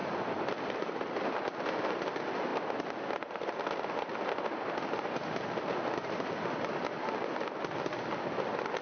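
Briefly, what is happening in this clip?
Aerial fireworks shells bursting in rapid succession: a dense, unbroken barrage of overlapping bangs and crackles.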